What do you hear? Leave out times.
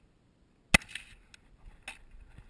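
Gunfire: a shotgun's shots.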